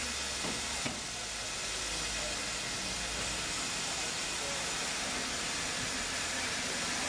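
Ivatt Class 4MT 2-6-0 steam locomotive No. 43106 standing at rest, hissing steam steadily.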